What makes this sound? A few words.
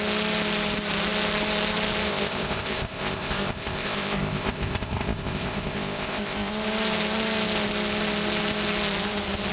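drone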